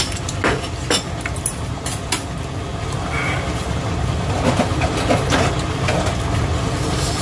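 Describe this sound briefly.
Kitchenware clinking: a bowl and a metal ladle knock against each other or the pot about half a dozen times in quick succession, over a steady low hum.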